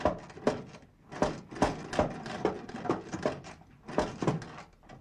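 La Populaire, a French hand-pushed sewing machine, worked by pushing down on it, clacking in a run of sharp mechanical clicks, about two to three a second with brief pauses.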